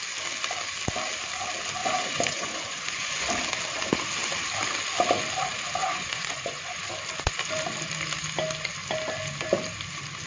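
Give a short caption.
Sliced onions sizzling in hot ghee in a metal pot. A wooden spoon stirs them, with frequent small clicks and scrapes against the pot.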